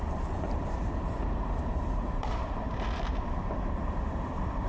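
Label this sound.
firework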